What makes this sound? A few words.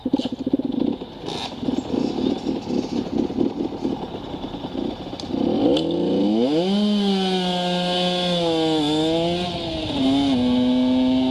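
motorcycle engine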